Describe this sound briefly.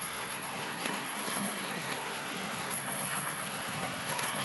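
Model train running along the track.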